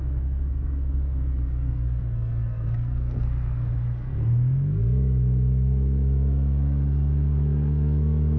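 Honda Civic wagon engine running with no muffler, a loud exhaust drone heard from inside the cabin. About halfway through the note dips and changes pitch, then holds steady and creeps slowly higher as the car pulls on.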